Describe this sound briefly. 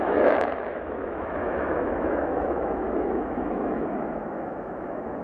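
Mitsubishi F-2 fighter's single F110 turbofan in afterburner on takeoff.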